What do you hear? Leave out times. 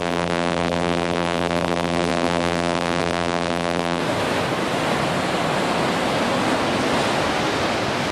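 Ocean surf breaking on rocks and washing through a rocky shoreline: a continuous rushing roar of water, growing louder as the bigger waves come in.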